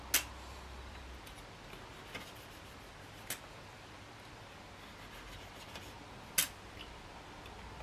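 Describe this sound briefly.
Knife blade trimming excess leather from a washer on a metal sling-mount stud: faint cutting and scraping.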